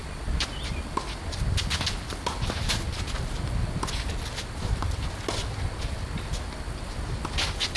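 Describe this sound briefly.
Tennis rally on an outdoor hard court.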